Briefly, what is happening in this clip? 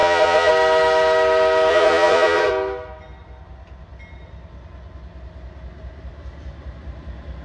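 Diesel freight locomotive's air horn blowing the grade-crossing signal: two long blasts, one short and a final long one, over the low rumble of the passing train. A crossing bell rings steadily underneath.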